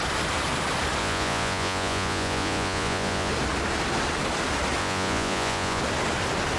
Yongfeng Rd., Tucheng Dist., New Taipei City - the stream
sound of water streams, Beside streams, Traffic Sound
Zoom H4n +Rode NT4